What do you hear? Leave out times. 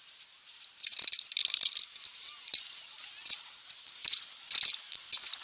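Trowel scraping and clicking in sand-and-cement mortar as a concrete block is bedded: short gritty scrapes and sharp clinks.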